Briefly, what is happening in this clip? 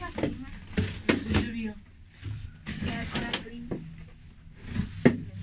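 Cabin noise inside a moving gondola lift.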